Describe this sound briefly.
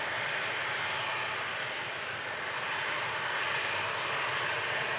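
Passenger airliner's engines running: a steady, loud wash of engine noise that swells and eases slowly.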